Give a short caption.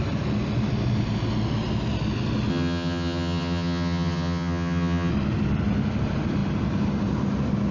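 Diesel engines of a procession of large modern farm tractors, mostly John Deeres, running steadily as they drive past one after another.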